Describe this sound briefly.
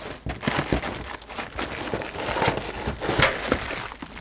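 Flexible aluminium-foil furnace ducts crinkling as they are twisted and pulled off the furnace's duct collars, with occasional sharp knocks from the handling.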